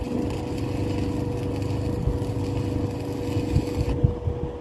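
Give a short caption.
Arc welding on 2 mm steel flat bar.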